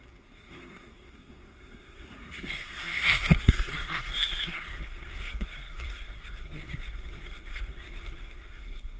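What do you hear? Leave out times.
A dog sled gliding over packed snow, its runners hissing faintly.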